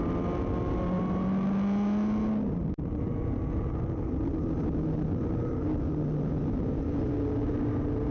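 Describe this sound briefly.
Formula Junior single-seater racing car's engine heard onboard at racing speed, with a steady rush of wind noise underneath.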